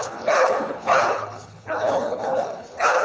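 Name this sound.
dog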